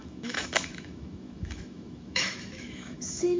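Small plastic toy packaging being handled and opened: short bursts of crinkling and clicking, about half a second in and again in the second half.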